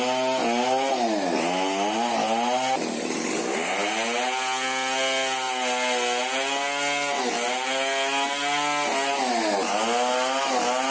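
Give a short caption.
Two-stroke chainsaw running hard, its pitch sagging and recovering again and again as it bogs in the cut and frees up, with a few stretches held steady at high revs.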